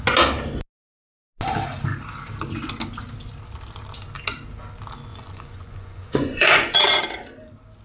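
A spoon stirring thick dal in a metal pot, with liquid sloshing and the spoon clinking against the pot. The loudest clatter comes about six and a half seconds in. There is a steady low hum underneath, and the sound cuts out abruptly twice.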